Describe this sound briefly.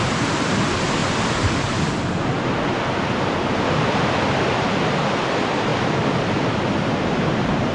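Waterfall water rushing: a steady, even noise that does not let up.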